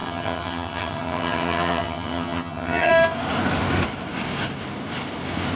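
A single short horn toot, one pitched blast of under half a second about two and a half seconds in, over a steady noisy outdoor street background.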